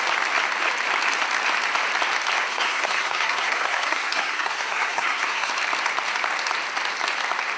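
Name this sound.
audience applause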